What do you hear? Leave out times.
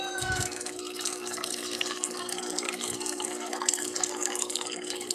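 Two streams of water pouring from pipe outlets into a fish pond, a steady splashing over an even hum.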